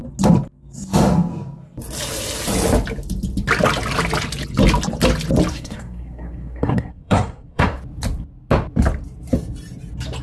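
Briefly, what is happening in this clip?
Kitchen prep sounds: water running and splashing as a whole raw chicken is washed in a stainless steel bowl, with many sharp knocks and clicks of handling throughout.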